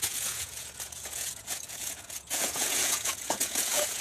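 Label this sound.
aluminium foil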